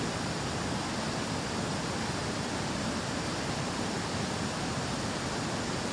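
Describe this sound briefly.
Small river waterfall pouring over a rock ledge into a pool: a steady, unbroken rush of falling water.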